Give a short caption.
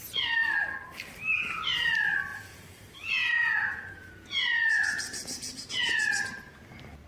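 Kittens meowing over and over.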